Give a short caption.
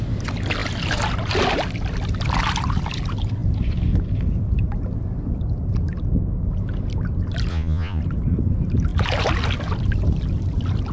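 Sea water splashing and sloshing around a fishing kayak.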